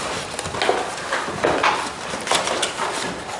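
A sheet of paper being folded and creased by hand, giving a series of short, irregular crinkles and crackles as the pleats are pushed in.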